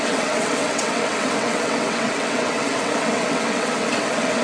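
Breaded pork chops deep-frying in hot oil in a countertop deep fryer: a steady sizzle, with one light click about a second in.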